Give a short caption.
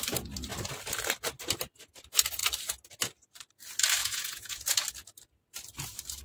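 Clear plastic zip bags of small craft mirrors crinkling and tearing as they are handled and opened, in irregular bouts of rustling with short pauses.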